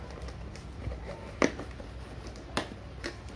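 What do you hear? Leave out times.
A taped cardboard box being cut open and its flaps folded back by hand: scattered rustles, taps and a few sharp clicks of cardboard and packing tape, over a steady low hum.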